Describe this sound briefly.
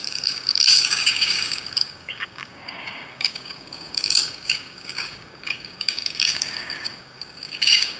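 Dry bar soap, cut into a fine grid of tiny cubes, crumbling and crunching as hands squeeze and break it apart. Crisp crackly bursts come and go.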